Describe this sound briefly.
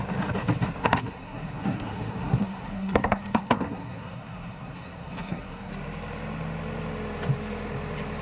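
Escorts Digmax backhoe loader's diesel engine running under hydraulic load while the backhoe digs, its pitch and level shifting as the arm works.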